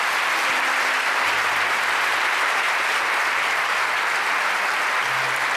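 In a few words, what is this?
applause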